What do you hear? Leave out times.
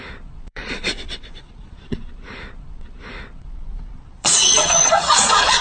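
Cat sniffing at a socked foot.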